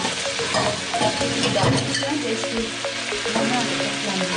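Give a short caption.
Bell peppers and cooked chicken mince sizzling in a hot metal wok while a spatula stirs them.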